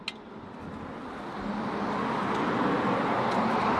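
A road vehicle approaching: a rising hiss of tyres and engine that builds over about two seconds and then holds steady. A single faint click comes just before it.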